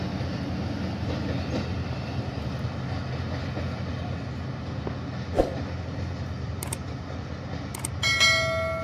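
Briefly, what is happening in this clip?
Passenger train coaches rolling away over the rails as the train departs, a steady rumble that slowly fades.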